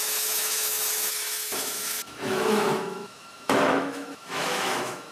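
Welding arc crackling steadily as a seam is welded on a steel smoker firebox, then cutting off abruptly about two seconds in. It is followed by several short, separate sounds about a second apart.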